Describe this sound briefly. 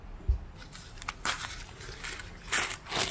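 Irregular sharp clicks, taps and clinks of a precision screwdriver and small metal parts being unscrewed and lifted out of a Mac mini's aluminium case.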